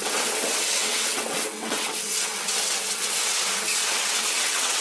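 Rustling and crinkling of plastic food bags and rucksack fabric as items are packed into the pack, with a faint steady hum underneath.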